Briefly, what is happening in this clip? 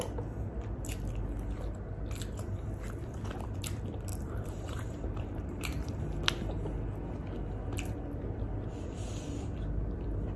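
Close-miked chewing and biting of grilled chicken and bread, with many scattered sharp mouth clicks.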